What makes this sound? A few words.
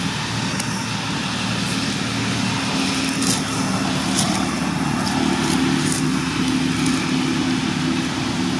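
engine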